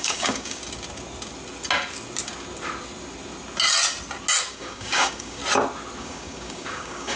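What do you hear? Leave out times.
Kitchen knife cutting and hollowing out squash, eggplant and peppers on a plastic cutting board. The blade makes irregular sharp clicks and short scrapes against the board and the vegetables.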